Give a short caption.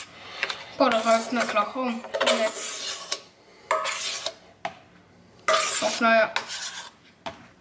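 Repeated scraping and rubbing of a spatula against a stainless-steel mixer bowl as thick whipped egg batter is scraped out, in many short strokes.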